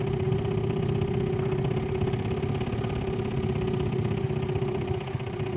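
A small motorboat's engine running steadily at an even speed, heard from on board, with a rapid pulse and a constant hum. The sound drops out briefly near the end.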